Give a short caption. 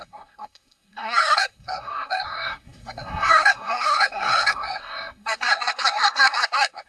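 Geese honking over and over, with several quick runs of rapid honks and clucks.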